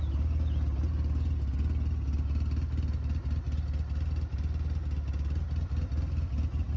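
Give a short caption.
SMC Quadzilla CBT-250 ATV's 250 cc engine idling steadily, the quad standing still.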